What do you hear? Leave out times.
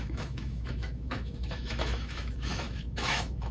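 Hands handling a plastic Blu-ray case.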